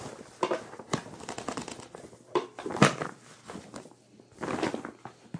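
Rustling and crinkling of a bag being handled, with scattered sharp knocks.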